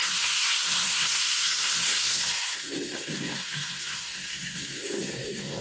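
Hot oil sizzling in a small tempering pan with curry leaves and a dried red chilli, the tadka for aviyal. The hiss is loud, then eases about halfway through.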